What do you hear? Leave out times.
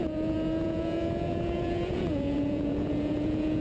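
Yamaha XJ6's inline-four engine running under way, its pitch holding, sliding down.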